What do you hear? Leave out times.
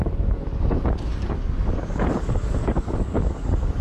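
Wind buffeting the microphone of a moving motorcycle, crackling all through, over the low, steady drone of its Yamaha F1ZR two-stroke engine and road noise.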